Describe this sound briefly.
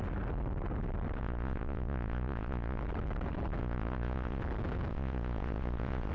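Loud, steady wind rush and buffeting on the microphone of a small camera riding on an AXN Floater Jet RC foam plane in flight in strong wind, a dense low rumble with no clear motor tone.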